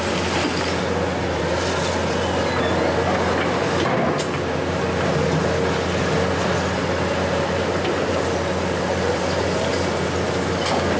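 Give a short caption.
Hitachi 870 XXL long-reach demolition excavator running steadily as its high-reach tool breaks into the concrete of a building, with several sharp cracks of concrete and debris at intervals.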